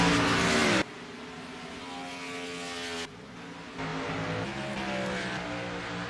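Race car engine running loud under power, its pitch falling, then dropping off sharply about a second in to a quieter, lower note. About four seconds in it picks up again, its pitch slowly rising.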